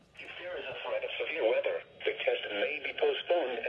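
NOAA Weather Radio broadcast heard through a weather-alert receiver's small speaker: the broadcast voice reading the required weekly test announcement, its sound thin and narrow like a radio. It starts after a short pause right at the beginning.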